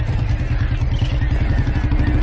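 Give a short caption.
Motorcycle and scooter engines running close by as the bikes ride up, a fast, even engine beat throughout.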